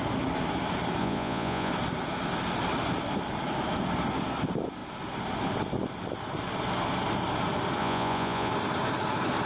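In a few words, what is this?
diesel locomotive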